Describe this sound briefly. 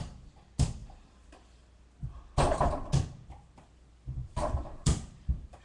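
A small ball bouncing and knocking against a door-mounted mini basketball hoop and the door, in a string of irregular thuds and knocks.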